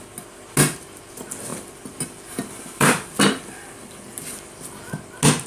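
Garlic cloves being crushed on a wooden chopping board: four sharp knocks, the second and third close together, with faint small clicks between them.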